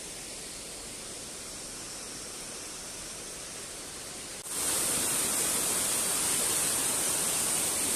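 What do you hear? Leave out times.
Mountain stream rushing and cascading over boulders: a steady, even roar of white water.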